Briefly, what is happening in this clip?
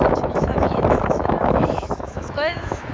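Gusting wind buffeting the phone's microphone, a rumbling roar that stays loud throughout, with a woman's voice breaking through it now and then.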